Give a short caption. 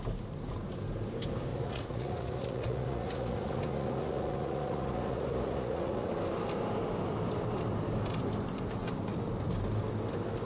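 Inside the cabin of a 2010 Ford Flex with its 3.5-litre twin-turbo V6 under way.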